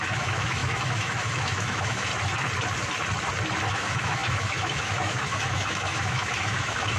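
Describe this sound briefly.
Chicken-feet and vegetable soup bubbling in a wok over a gas burner: a steady hiss with many small pops.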